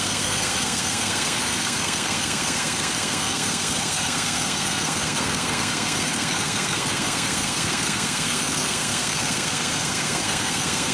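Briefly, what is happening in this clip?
Large band sawmill running steadily, its blade ripping a gmelina log lengthwise into slabs.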